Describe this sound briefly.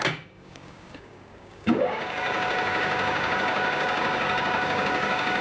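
Two brief clunks.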